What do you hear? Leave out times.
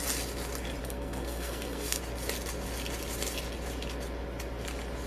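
Sequins being shaken out of a zip-top plastic bag into a shaker-card window: scattered light ticks of sequins landing, with small rustles of the bag.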